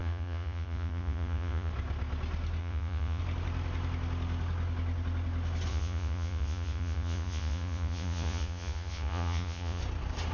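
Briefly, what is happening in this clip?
Farm tractor engine running steadily under way, a loud low drone.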